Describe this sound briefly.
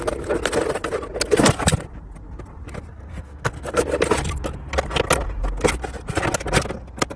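Clear Lexan (polycarbonate) RC car body being cut out by hand: many short clicks and snips in irregular clusters as the tool works through the plastic, with brief pauses between runs.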